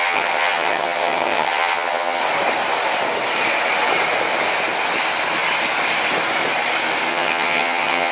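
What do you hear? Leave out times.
ATR twin-turboprop airliner taxiing at low power: a steady drone of its engines and propellers with a low multi-tone hum.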